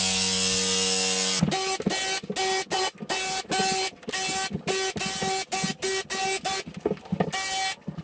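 Graco handheld electric cup paint sprayer spraying primer, humming steadily for about two seconds, then buzzing in many short on-off bursts as the trigger is pulled and released.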